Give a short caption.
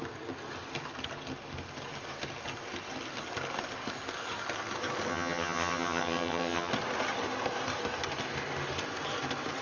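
Märklin H0 E41 electric model locomotive and coaches running on Märklin K-Track: a steady whirr of the motor with the wheels rumbling and rattling on the rails.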